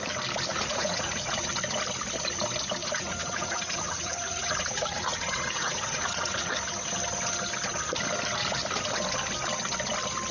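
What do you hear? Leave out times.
Tap water running steadily and splashing over hands and gutted crucian carp as they are rinsed clean under the faucet, with a few light knocks as the fish are handled.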